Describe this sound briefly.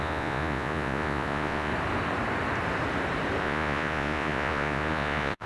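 Hitachi ZX870 long-reach excavator's diesel engine running steadily as the machine digs mud under water.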